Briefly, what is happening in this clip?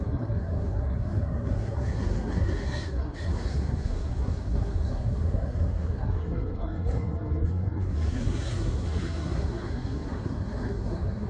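Freight train of autorack cars rolling past close by: a steady, loud rumble and clatter of steel wheels on rail. A few times there are brief, higher-pitched wheel squeals.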